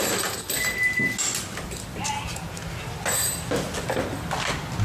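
A French bulldog and a person moving about on foot, with scattered knocks, scuffs and footsteps, the loudest knock right at the start, and a brief high squeak about a second in.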